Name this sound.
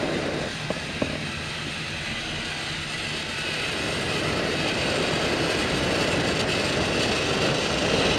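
toy train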